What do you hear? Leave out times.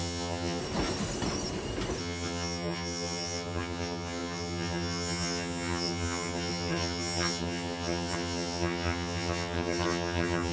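Baldwin-built AC16 class 2-8-2 steam locomotive working past under steam. Its exhaust chuffs get quicker and louder as it goes by.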